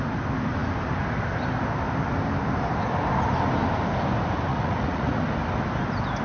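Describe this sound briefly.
Distant road traffic.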